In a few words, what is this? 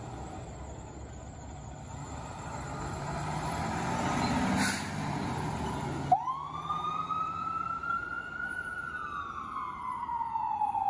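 fire engine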